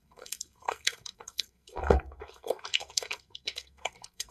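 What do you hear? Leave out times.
A wet bar of lavender soap being lathered, making a continuous squishy, crackling foam sound full of small clicks.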